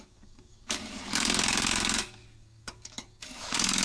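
Ridgid cordless 1/2-inch impact wrench hammering lug nuts tight through a 100 ft-lb torque stick. It runs in short bursts, one of about a second in the middle and another starting near the end. Between them are a few clicks of the socket being set onto the next nut.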